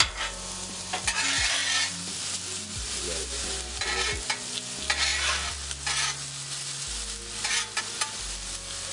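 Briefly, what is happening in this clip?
Chopped bell pepper and onion sizzling on a hot Blackstone flat-top griddle, with metal spatulas scraping and clicking against the steel cooktop many times as the vegetables are stirred and turned.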